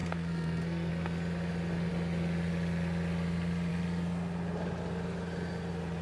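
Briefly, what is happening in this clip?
Engine of a paving-stone laying machine running at a steady hum.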